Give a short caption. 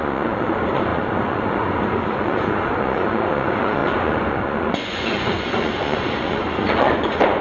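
Cabin noise of a Volvo B9 SALF articulated bus under way: steady diesel engine and road noise.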